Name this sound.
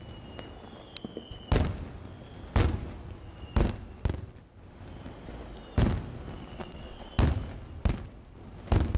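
fireworks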